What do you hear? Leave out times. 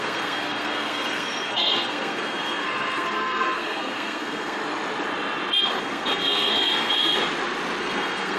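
Busy street traffic heard from a moving vehicle: steady engine and road noise with vehicle horns honking several times.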